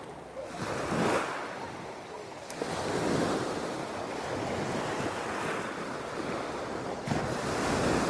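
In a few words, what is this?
sea waves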